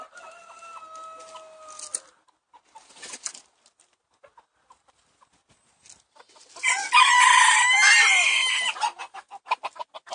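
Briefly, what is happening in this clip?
Roosters crowing.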